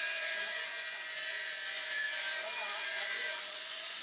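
Electric angle grinder's disc biting into a stainless steel square tube, a loud hissing grind over the steady whine of the motor. A little over halfway through, the disc comes off the metal and the grinder keeps spinning with just its motor whine.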